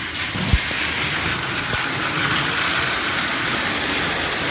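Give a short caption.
Battery-powered Plarail toy trains, including a Seibu 9000 series model, running on plastic track: a steady whirring hiss from the small motors and wheels.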